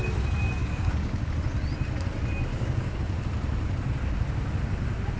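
Cars in a slow-moving motorcade rolling past close by, their engines and tyres giving a steady low rumble.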